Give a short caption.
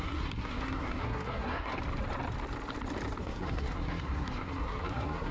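Mountain bike riding down a dirt forest trail: steady loud rush of tyres on dirt and rock and wind on the mount-mounted microphone.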